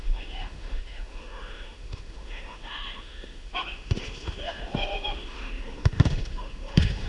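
Football being kicked during five-a-side play on an artificial pitch: a few sharp thuds of the ball, about three and a half seconds in and again around five and a half and six and a half seconds in, with players calling out in the distance.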